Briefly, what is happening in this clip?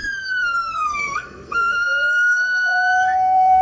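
Gibbon calls: long, clear whistling notes that glide in pitch.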